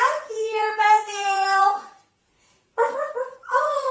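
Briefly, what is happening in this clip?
Unaccompanied singing in a high, childlike voice: three long held phrases with short breaks between them.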